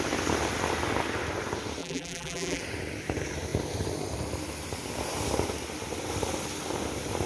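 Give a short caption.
Steady rushing hiss from a steaming hot spring vent, mixed with wind rumbling on the phone's microphone.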